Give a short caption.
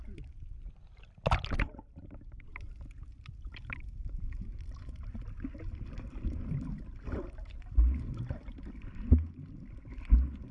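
Muffled underwater water sound picked up by a camera held beneath the surface while snorkeling: sloshing and gurgling.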